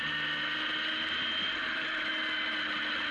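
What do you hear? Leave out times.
Honda CB750's inline-four engine running under way with heavy wind noise on the microphone.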